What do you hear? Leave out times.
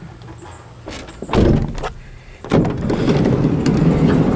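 Doors of a 2010 Ford Transit Connect cargo van being worked.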